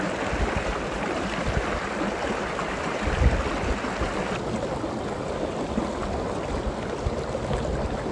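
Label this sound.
stream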